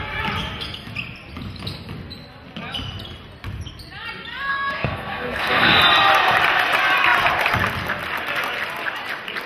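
A basketball being dribbled on a hardwood gym floor, a thud every second or so, with crowd voices in the gym rising to their loudest about five and a half seconds in, after a basket.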